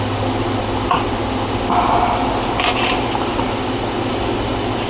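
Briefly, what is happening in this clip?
A steady low hum with a few small clicks and soft rustles of a sharp knife and hands working slices of cured pork loin on butcher paper.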